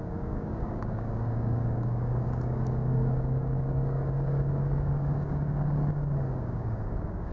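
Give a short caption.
2.0-litre Duratorq TDCi four-cylinder diesel of a Ford Mondeo accelerating hard from a standstill through its six-speed manual gearbox, heard from inside the cabin.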